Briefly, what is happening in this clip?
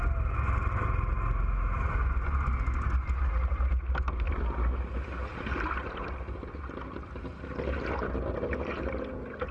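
Wind and water rushing loudly over a Top Fuel hydroplane drag boat's onboard microphone as the boat decelerates on the water.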